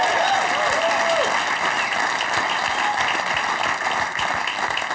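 Studio audience applauding, with voices calling out over the clapping in the first second and a half.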